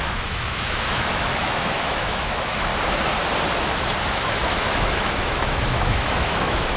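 Wind buffeting the microphone in uneven gusts of low rumble, over a steady rushing hiss.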